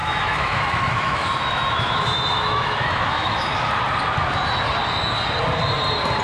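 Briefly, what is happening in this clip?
Hubbub of a large, echoing sports hall during volleyball play: many overlapping voices.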